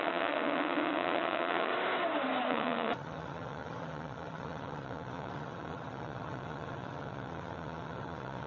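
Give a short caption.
A bus engine pulling through mud, its pitch wavering and rising.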